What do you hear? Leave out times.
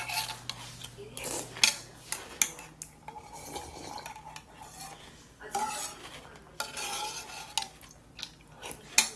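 Metal spoon clinking and scraping against a cup of cereal and milk, with several sharp clinks. Between them come the softer sounds of eating and drinking the milk straight from the cup.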